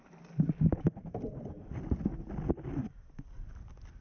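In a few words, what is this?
multitool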